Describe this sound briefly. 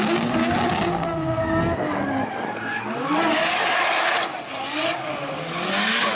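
Two drift cars' engines revving up and down over and over as they slide sideways in tandem.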